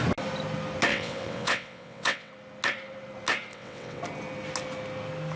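Kitchen knife blade chopping through raw pork onto a wooden cutting board: five sharp chops a little over half a second apart, then a few lighter taps.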